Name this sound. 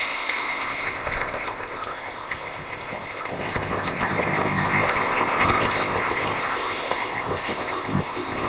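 water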